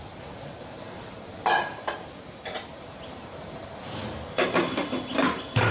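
Metal clanks and knocks as the lid of a Prestige Deluxe pressure cooker is set on the pot and closed: a few light clinks first, then a cluster of sharper knocks over the last few seconds, the loudest two close together near the end, the last with a dull thud.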